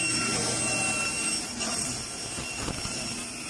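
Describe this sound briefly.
Fish belly-cutting and halving machine running, its motor driving the twin belt conveyors and blade with a steady high whine.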